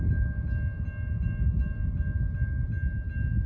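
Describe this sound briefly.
Distant GO Transit MP40PH-3C locomotive approaching, its air horn holding a steady multi-note chord over a loud low rumble.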